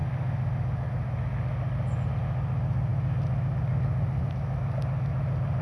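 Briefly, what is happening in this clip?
Steady low drone of a passing 189-metre bulk carrier's engine, unchanging throughout, with a fainter hiss above it.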